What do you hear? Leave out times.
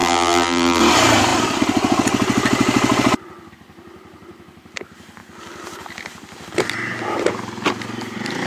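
A 250 cc single-cylinder dual-sport motorcycle engine revving unevenly under load on rough trail, its pitch rising and falling with the throttle.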